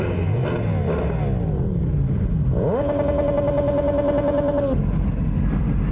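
Motorcycle engines revving up and down through the gears. About two and a half seconds in, one engine revs up quickly and holds a high, steady pitch for about two seconds, then drops back to a steady drone of engines and wind.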